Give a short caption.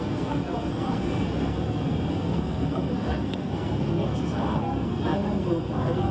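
Inside a city bus: steady engine and cabin rumble while the bus stands at a stop.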